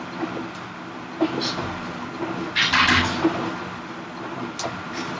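Domestic sewing machine stitching slowly and faintly, set to its slowest speed with the foot pedal held all the way down, a pace she calls way too slow for free-motion quilting. A brief louder noise about two and a half seconds in.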